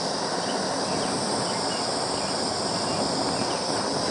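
Handheld torch flame hissing steadily as it heats a lump of solder paste, a constant high-pitched hiss.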